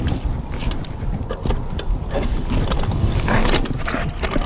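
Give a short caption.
Wind buffeting a mountain bike rider's GoPro microphone as low rumble, with the tyres rolling over a dry dirt trail and the bike rattling and clicking over the bumps.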